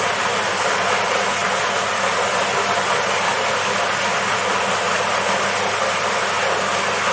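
A steady, even hiss with a low hum beneath it.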